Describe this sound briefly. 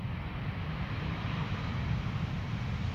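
Boeing 777-300ER's twin GE90-115B turbofans during the landing rollout.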